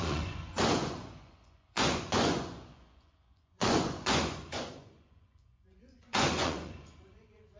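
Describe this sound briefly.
Gunshots in an indoor shooting range: about fourteen sharp reports at uneven intervals, each with a short echo off the range walls. Among them is a Taurus Tracker .357 Magnum double-action revolver being fired.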